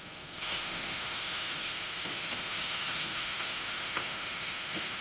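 Pork chops sizzling in hot fat in a cast-iron skillet, a steady high hiss that turns louder about half a second in as the chops are turned over in the pan.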